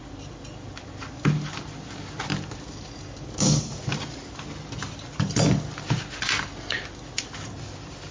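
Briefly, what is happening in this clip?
Hand tools worked and set down on a wooden workbench while holes are made in denim for eyelets: five or so sharp clicks and knocks.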